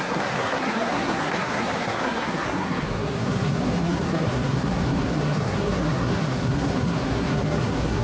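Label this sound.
waterfall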